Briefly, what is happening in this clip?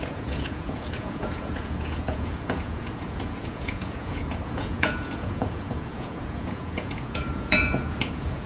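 A spoon stirring a thick chili-paste sauce in a glass bowl, with a handful of irregular clinks as it knocks the glass, each leaving a brief ringing tone.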